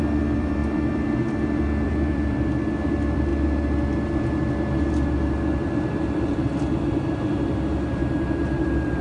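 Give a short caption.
Cabin noise of a Boeing 737-800 in flight: the steady roar of its CFM56 turbofan engines and the airflow, heard from a seat over the wing.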